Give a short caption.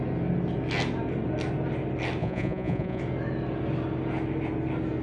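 Corded electric hair clipper with a number 3 guard buzzing steadily as it cuts up the side of the head. Several short, crisp rustles come through as it passes through the hair.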